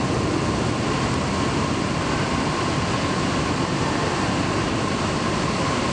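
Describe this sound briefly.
Aircraft tow tug running steadily: a constant whine over a steady rushing noise.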